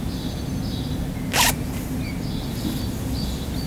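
Small birds chirping over and over in the background above a low steady room hum, with one short rasping noise about one and a half seconds in.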